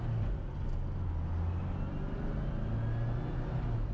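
Classic Mini's engine and road noise heard from inside the small cabin while driving: a steady low drone, with a faint whine rising in pitch about halfway through.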